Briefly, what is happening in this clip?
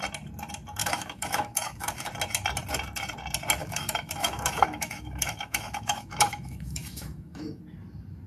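Metal engine parts and hand tools clinking and tapping against each other.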